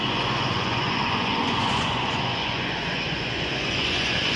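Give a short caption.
Small motorcycles riding through a street intersection over a steady traffic hum.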